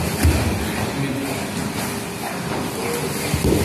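Grapplers' bodies scrambling and thudding on tatami mats, with a heavy thump about half a second in and a sharp one near the end, over the background noise of a large hall.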